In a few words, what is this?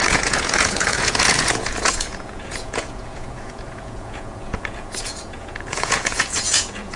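plastic bag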